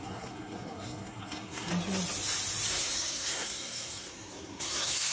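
Fire hose reel nozzle spraying water onto a concrete floor with a steady hiss, swelling about one and a half seconds in and jumping suddenly louder about four and a half seconds in. The newly fitted reel is being test-run now that the water supply is flowing again.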